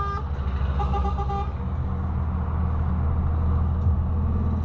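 A vehicle horn sounds a short toot, then about a second later a second, choppy toot, over the steady low drone of a truck's engine heard from inside the cab.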